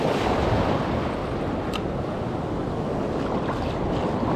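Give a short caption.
Ocean surf washing and breaking in the shallows, with wind buffeting the microphone.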